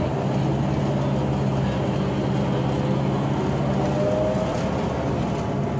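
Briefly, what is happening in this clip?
Detroit Diesel Series 50 four-cylinder diesel of a New Flyer D40LF transit bus, heard from inside the cabin, droning steadily as the bus pulls away and gets under way.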